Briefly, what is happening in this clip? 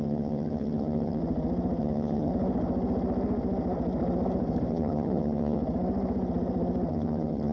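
Suzuki DR-Z400S single-cylinder four-stroke engine running at a steady pitch while the motorcycle is ridden.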